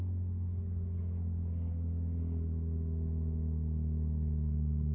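Straight-piped Dodge Dart exhaust running steadily, a deep, even note that holds almost the same pitch throughout.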